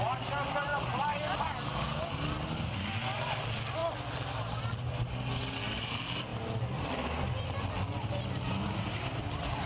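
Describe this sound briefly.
Demolition derby cars' engines running and revving in the arena, pitch rising and falling as they push and ram one another, with the crowd's voices close by.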